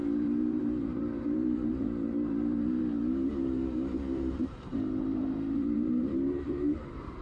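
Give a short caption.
Dirt bike engine running under load on rough singletrack.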